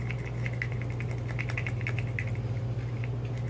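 Paintbrush stirring and dabbing in a small glass jar of paint, its handle and bristles making light, irregular clicks against the glass, over a steady low hum.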